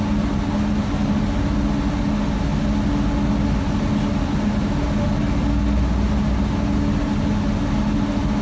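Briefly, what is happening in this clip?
Steady engine drone of a passenger water bus heard from inside its cabin: a low rumble with a constant two-note hum.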